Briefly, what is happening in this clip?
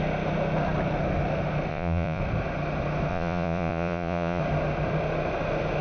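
Honda Super Cub 110's small air-cooled single-cylinder four-stroke engine running steadily under way, with wind and road noise.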